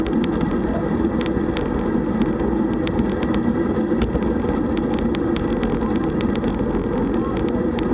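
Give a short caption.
Steady road and wind noise from a road bike rolling in a group ride.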